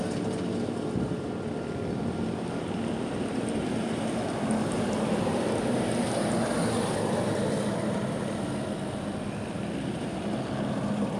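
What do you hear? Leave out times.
Road traffic: motor vehicle engines running as motorcycles and pickup trucks pass along the street.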